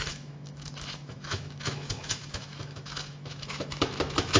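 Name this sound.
baking paper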